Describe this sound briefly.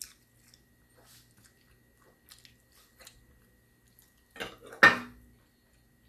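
A metal knife and fork clinking against a dinner plate. Faint scattered ticks come first.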